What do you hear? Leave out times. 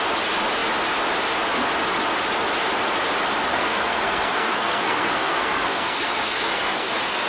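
Multi-needle computerised embroidery machine running steadily as it stitches, a continuous mechanical hum with faint repeated ticking.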